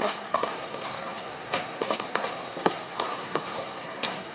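A metal spoon scraping and knocking against a metal kadai while stirring a thick onion-tomato masala. The clicks come every few tenths of a second, some ringing briefly, as the masala is sautéed until its raw smell is gone.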